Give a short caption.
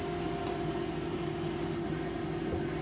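Air fryer running, its fan giving a steady, even hum.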